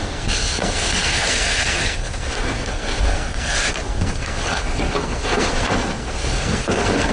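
Straw hats rustling and rubbing against a cardboard box as they are handled: a longer scrape about half a second in, then shorter rustles and a few light knocks.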